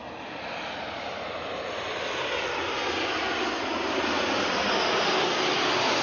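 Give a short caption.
Jet airliner on low final approach passing overhead.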